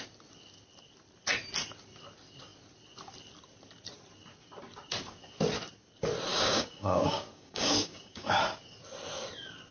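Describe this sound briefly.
Close-miked mouth sounds of a person eating rice and fried pork with the hands: wet smacking and chewing in irregular bursts. A faint, high, steady pulsing tone runs underneath.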